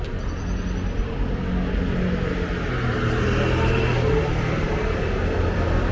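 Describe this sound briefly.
Street traffic.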